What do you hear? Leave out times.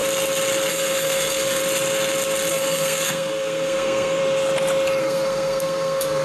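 Stick-welding arc of a 2.5 mm Esab OK 48.00 (7018) electrode burning on an open root pass: a steady loud crackling hiss.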